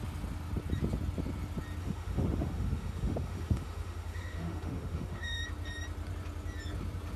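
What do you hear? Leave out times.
Can-Am side-by-side UTV engine running at low revs as it crawls over a rutted dirt track.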